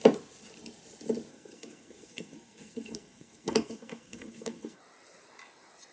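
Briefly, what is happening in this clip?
Hand screwdriver turning the screws that fix knobs to a drawer front, with the knob and drawer handled.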